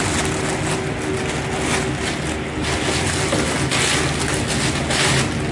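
Gift wrapping rustling and crinkling as it is pulled and torn open by hand, with louder crackles about four and five seconds in.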